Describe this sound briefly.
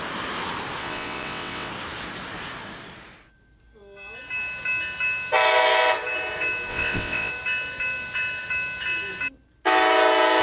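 Jet airliner noise from a Boeing 737 on landing approach, a steady rush.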